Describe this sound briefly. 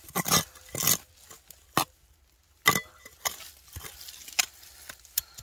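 Irregular knocks and clinks of a hand digging tool striking and prying at stones and lime mortar in a stone pile.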